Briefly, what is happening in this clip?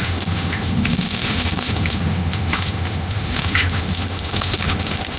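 Live fish being picked by hand out of a wet cast net and dropped into an aluminium pot of water: irregular wet slapping, flapping and rustling of net mesh, in scattered bursts with a few louder clusters.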